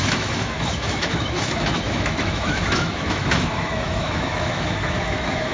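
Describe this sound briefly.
Small dragon-themed kiddie roller coaster train rumbling along its steel track as it passes close by, with faint voices in the background.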